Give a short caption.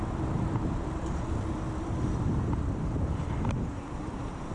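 Steady low rush of wind over a chest-mounted GoPro as a mountain bike rolls along a cycleway, with road traffic noise underneath.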